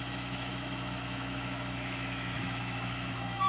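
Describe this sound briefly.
Komatsu PC75UU mini excavator's diesel engine running steadily as it crawls up steel loading ramps onto a truck bed. Its tracks knock and clank on the ramps now and then.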